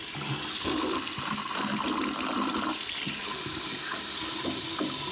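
A water tap turned on and left running steadily into a sink.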